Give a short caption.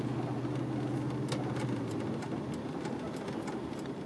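Road traffic heard from inside a car: a steady low rumble of engines and tyres.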